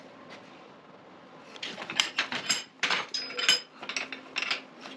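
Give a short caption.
Light cross-peen hammer blows and metal clinks on a hot steel skillet handle clamped in a vise as it is bent to a half curve, in irregular runs of taps.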